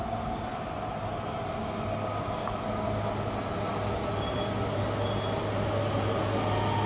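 Coupled E3-series and E2-series Shinkansen trains approaching, their GTO-thyristor VVVF inverters whining in several steady tones over a low hum and running noise. It grows louder toward the end as the train comes closer, with a new higher tone near the end.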